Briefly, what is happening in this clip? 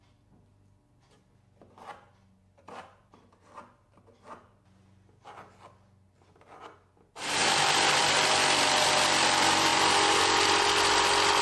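A few faint scrapes.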